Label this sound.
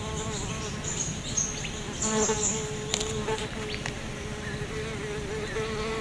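insect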